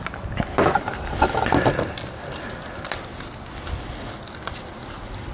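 A plate set down on a table with a sharp clack about a second in, then a few softer knocks and rustles as a burger is picked up off it.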